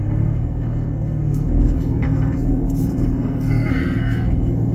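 Jeep engine running steadily at low revs as the vehicle crawls slowly over rock, heard from inside the cab, with a few faint ticks and a brief higher squeak or tone just under four seconds in.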